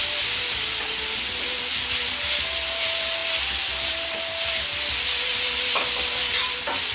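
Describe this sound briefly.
Carrot strips sizzling in hot oil and chilli bean paste in a wok over high heat, stirred and tossed with a metal ladle that scrapes and knocks against the pan.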